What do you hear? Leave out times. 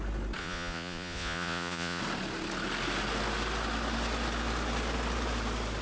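Land Rover Discovery 2's Td5 five-cylinder turbodiesel engine running at low speed off-road, with water and mud splashing at the tyres.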